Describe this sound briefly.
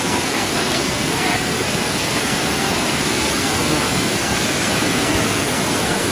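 River rapid pouring over rock ledges and small falls: a steady, unbroken rush of water.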